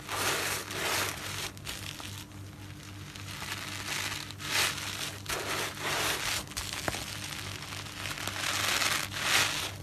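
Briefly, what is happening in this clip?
A soapy natural car sponge being squeezed and kneaded by hand: wet squelching with crackling foam.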